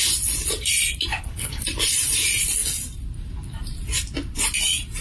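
Two people slurping spicy instant noodles, with several hissy slurps in the first three seconds and softer ones after.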